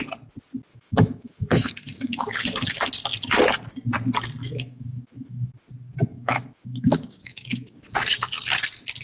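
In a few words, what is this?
card pack wrapper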